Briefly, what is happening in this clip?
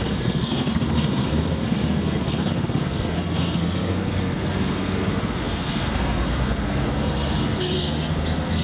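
A crowd of chicks peeping constantly, many short high chirps overlapping, packed in wire-mesh baskets. Under them runs a steady low rumble of road traffic, which is the loudest sound.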